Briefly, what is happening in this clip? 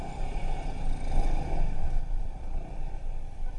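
Motor scooter being ridden along a road: a steady engine and road rumble with wind buffeting the microphone.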